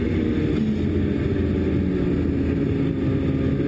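Snowmobile engine running steadily under way, holding an even pitch as the sled crosses the snow.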